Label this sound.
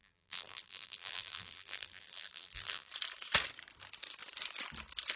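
plastic wrap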